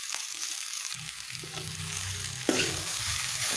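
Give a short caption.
Boiled noodles sizzling in hot oil in a metal wok while a metal spoon stirs and tosses them, scraping and knocking against the pan.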